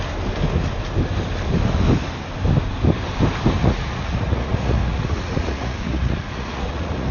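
Wind buffeting the microphone in irregular gusts over a steady low rumble of a boat underway on the open sea.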